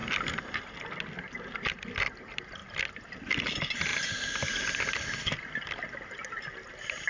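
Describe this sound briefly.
Scuba breathing heard through the water.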